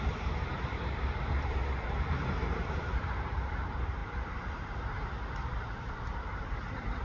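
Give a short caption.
Airbus A380-842 jet airliner climbing out after takeoff.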